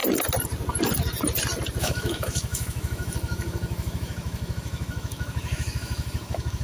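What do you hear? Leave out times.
A vehicle's engine running while it travels over a rough unpaved road.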